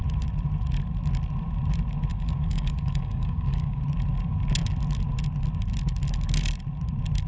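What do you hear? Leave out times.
Wind rushing over a bike-mounted action camera's microphone while riding at race speed, a steady loud low rumble with road and tyre noise, a faint steady high tone underneath and scattered light ticks.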